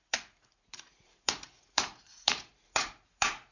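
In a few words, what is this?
hammer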